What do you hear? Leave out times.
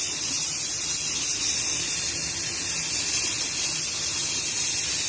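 Compressed-air paint spray gun hissing steadily while spraying clearcoat on a car panel.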